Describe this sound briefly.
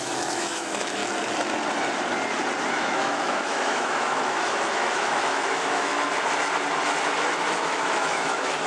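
A field of Pure Stock dirt-track race cars running at speed, several engines at once.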